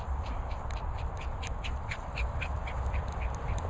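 A rapid run of short animal calls, about six a second, over a steady low rumble.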